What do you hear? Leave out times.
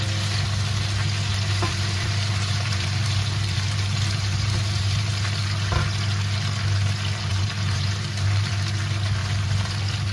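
Cut peppers sizzling steadily as they fry in a pan, with a few sharp knocks of a wooden spoon against the pan.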